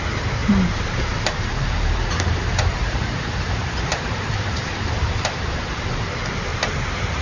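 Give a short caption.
Outdoor night background after a thunderstorm.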